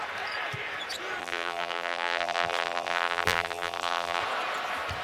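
Basketball dribbled on a hardwood court, a few separate bounces, over the steady noise of an arena crowd.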